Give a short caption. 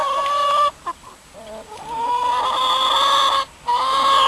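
Chickens calling.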